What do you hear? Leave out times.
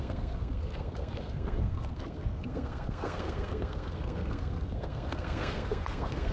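Wind rumbling on the microphone over small waves lapping and splashing against a sandstone rock platform.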